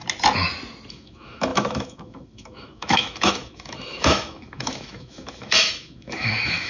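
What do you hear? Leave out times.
A string of sharp clicks and knocks, a few of them loud, with brief rustling between them: a capsule being loaded into a Bartesian cocktail maker and its lid handle being closed.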